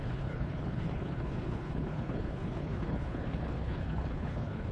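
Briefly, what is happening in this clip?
Street traffic heard from a moving motorcycle: a steady low rumble of engines and road noise.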